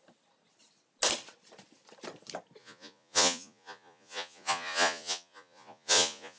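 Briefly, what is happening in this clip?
18-gauge brad nailer firing brads one at a time into wood trim molding.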